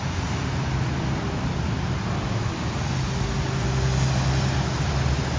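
Steady rumble of distant city traffic, with a low engine drone that grows slightly louder about three and a half seconds in.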